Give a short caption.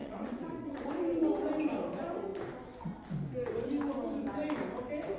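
Table tennis balls being rallied, many light clicks of ball on bat and table scattered irregularly, under steady chatter of several people's voices.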